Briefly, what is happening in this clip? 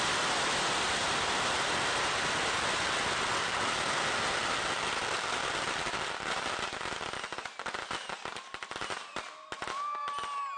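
A 16,000-count string of firecrackers going off as one long, dense crackle of rapid bangs.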